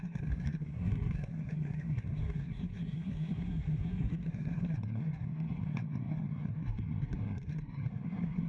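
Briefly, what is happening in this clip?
Loud, steady low rumble of wind buffeting a GoPro camera's microphone on a road bike's front mount while riding at race speed.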